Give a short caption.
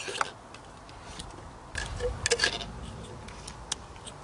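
Plastic clicks and knocks as new NGK coil packs are handled and pushed down into the spark plug wells of the engine, one after another.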